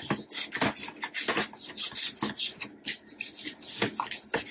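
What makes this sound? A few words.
metal parts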